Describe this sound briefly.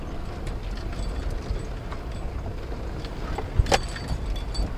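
Car engine running at a low, steady drone while driving over a rough unpaved track.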